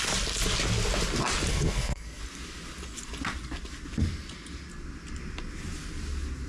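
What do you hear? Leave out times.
Handling noises at a counter.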